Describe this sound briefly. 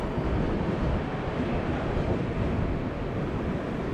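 Passenger express train running along the track: a steady, even rumble of the coaches' wheels on the rails.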